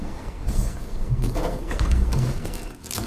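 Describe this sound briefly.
Typing and clicking on a computer keyboard, in irregular runs of key clicks.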